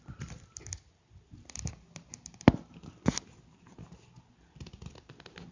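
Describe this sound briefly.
Irregular thumps and knocks of footsteps stomping on the floor of the apartment above.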